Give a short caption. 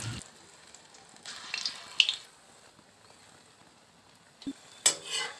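Moong dal mangode batter frying in hot oil in a metal kadhai, sizzling steadily.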